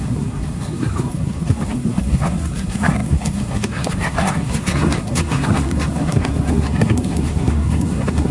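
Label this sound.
horse hooves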